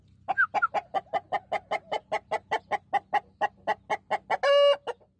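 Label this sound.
chicken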